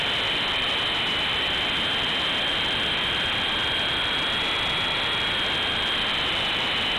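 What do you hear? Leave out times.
E-sky Big Lama coaxial RC helicopter in flight, heard from its own onboard camera: a high electric-motor whine that wavers slightly in pitch over loud, dense rotor and wind rush.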